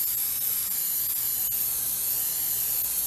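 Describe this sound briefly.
Neo for Iwata TRN1 trigger-action airbrush spraying paint.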